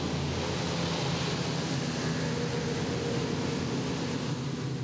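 Engines of small military river boats running at speed, a steady drone over the hiss of their spray and wake.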